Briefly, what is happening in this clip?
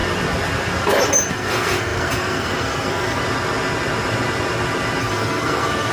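Boley 5LZ toolroom lathe running, a steady machine hum with several fixed whining tones.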